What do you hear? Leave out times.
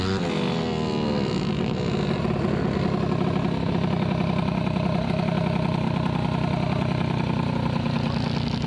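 Two tuned 125 cc trail-bike engines revving at a drag-race start line, their pitches rising and falling and crossing each other as the riders blip the throttles before the launch.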